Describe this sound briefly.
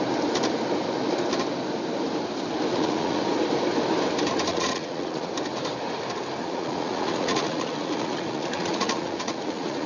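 Long train of empty ride-on-scale coal hopper cars rolling steadily over the track, a continuous rumble broken by irregular clickety-clack clicks as the wheels pass the rail joints.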